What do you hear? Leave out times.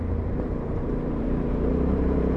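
Yamaha Ténéré 700's parallel-twin engine running while the bike is ridden, with small rises and falls in engine speed.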